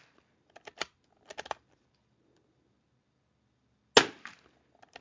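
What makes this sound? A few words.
rifle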